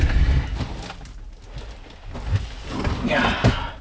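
A heavy wall-mount lithium battery being lifted and handled by hand, with low scuffing of its case, then one sharp knock near the end as it meets the wall and its mounting bracket.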